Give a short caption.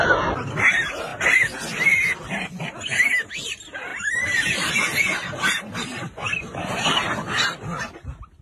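A troop of macaques calling.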